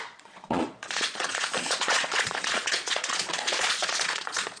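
Foil blind-bag wrapper crinkling and crackling as it is pulled from its cardboard box and worked open by hand, with one loud sudden crinkle just under a second in.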